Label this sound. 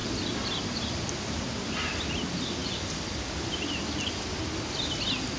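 bird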